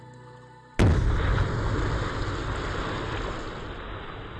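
A loud explosion about a second in: a sudden blast followed by a long, deep rumble that slowly fades.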